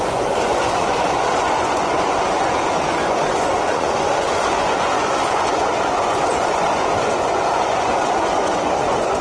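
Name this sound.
steam train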